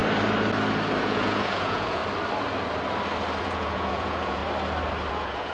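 Army tank's engine running with a steady low drone, its pitch dropping about one and a half seconds in. A single sharp crack sounds near the end.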